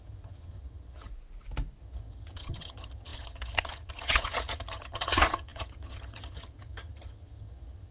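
Foil wrapper of a 2017 Panini Contenders Draft Picks football card pack being torn open and crinkled by hand: a crackling rip that starts about two and a half seconds in and lasts about three seconds, with a few light clicks of card handling before it.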